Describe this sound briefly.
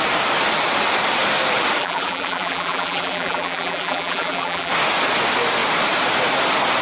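TechDuc BL1-H brake lathe running with a brake disc rotor on its arbor: a steady, even hiss that does not change.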